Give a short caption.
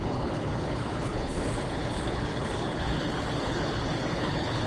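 Electric commuter trains running past on the adjacent tracks, heard from inside a stopped train.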